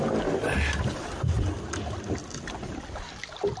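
Canoe being paddled: paddle strokes splashing and dipping in the water, with two dull knocks a little under a second and about one and a half seconds in.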